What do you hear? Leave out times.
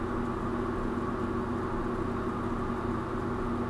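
Steady low electrical hum made of several held tones.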